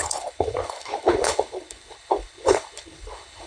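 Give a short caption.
Bites into a flaky, caramelised kouign-amann pastry filled with cream.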